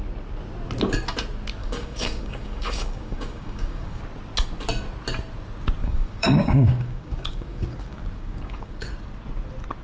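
Fingers picking and scraping the last rice grains off a metal plate, with scattered small clicks and taps against the plate, mixed with chewing and lip smacks from eating by hand. One louder, voice-like sound comes about six seconds in.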